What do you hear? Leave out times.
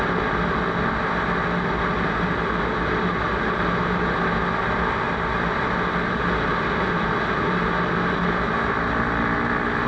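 Dirt bike engine running and revving up and down, its pitch rising and falling again and again over a steady noise.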